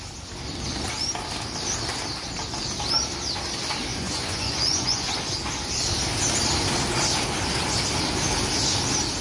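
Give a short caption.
A large flock of caged finches, many of them Gouldian finches, fluttering and calling: a steady rustle of wings under a dense chatter of short, high chirps.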